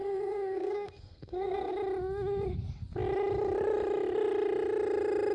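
A child's voice imitating a car engine with a buzzing "brrr", three held buzzes at a steady pitch. The last one starts about halfway through and is the longest.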